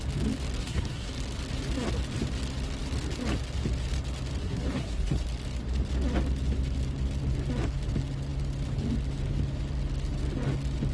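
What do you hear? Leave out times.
Steady low road and engine rumble inside a moving car's cabin on a wet road.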